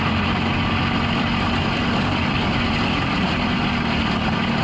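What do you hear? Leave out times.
Box stock micro sprint car's motorcycle engine running hard at racing speed, heard up close from the car. Its pitch stays high and steady, rising and dipping slightly with the throttle through the turns.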